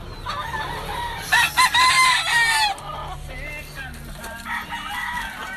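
Rooster crowing: one loud crow starting about one and a half seconds in and lasting about a second and a half, followed by fainter crowing a couple of seconds later.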